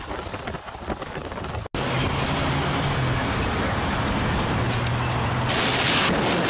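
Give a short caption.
Severe thunderstorm.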